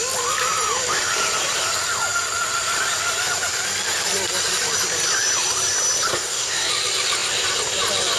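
Whine of a scale RC crawler's electric motor and drivetrain, its pitch rising and falling with the throttle as the truck crawls through mud.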